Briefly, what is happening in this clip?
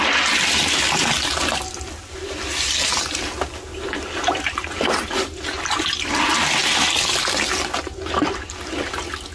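Soaked porous sponges squeezed by hand over a stainless steel bowl of liquid: repeated wet squelching and liquid pouring and splashing into the bowl.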